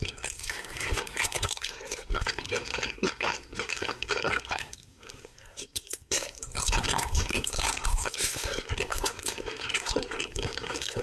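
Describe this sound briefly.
Close-miked chewing of raw red sea bream sashimi: a dense run of quick, irregular wet clicks and mouth smacks.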